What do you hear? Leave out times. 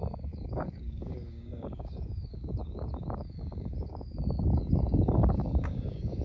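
Gusty wind buffeting the microphone.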